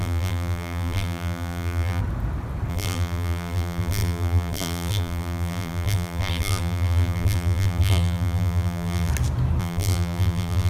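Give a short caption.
A plastic pickleball being struck with plywood paddles and bouncing on an asphalt court.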